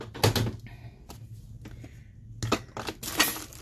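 Clear plastic packaging crinkling and rustling in short bursts as a small metal cutting die is handled, loudest about half a second in and again past the middle.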